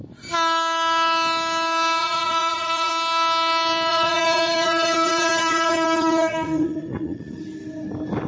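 WAG-12 electric freight locomotive sounding its horn in one long blast of about six seconds, starting about half a second in. After the blast the locomotive and its freight wagons rumble past close by, with wheel clatter and knocks from the rails.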